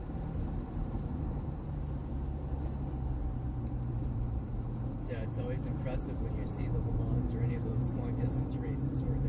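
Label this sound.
car engine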